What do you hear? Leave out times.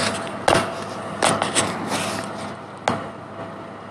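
Handling noise on the recording phone: rubbing and scraping against the microphone with several sharp knocks.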